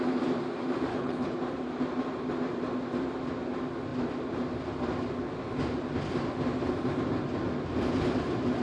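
Old tram running along the track, heard from inside the car: a steady hum and rumble with a few faint clicks of the wheels. Near the end a motor whine rises in pitch as the tram speeds up.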